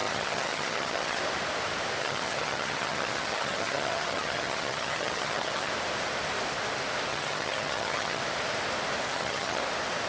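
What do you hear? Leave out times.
Heavy rain falling steadily: an even, unbroken hiss with no separate drops or gusts standing out.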